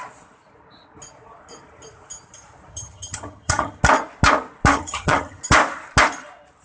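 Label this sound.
hammer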